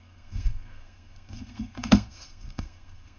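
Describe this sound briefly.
Soft handling noises of a trading card being slid into a clear plastic sleeve and a rigid plastic top loader: light plastic crinkles, clicks and taps.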